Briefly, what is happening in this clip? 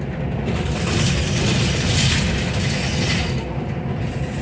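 Inside a Solaris Urbino 12 city bus under way: steady engine and drivetrain running with road rumble and a slowly shifting whine.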